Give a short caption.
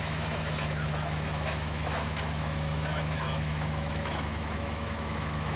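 Engine of a tracked mini piling rig running steadily.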